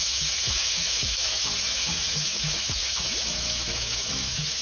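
Chopped chilies, tomato, shallots and garlic sizzling in hot oil in a frying pan as dried shrimp (ebi) are poured in and stirred with a wooden spatula. The sizzle is a steady hiss that eases slightly toward the end.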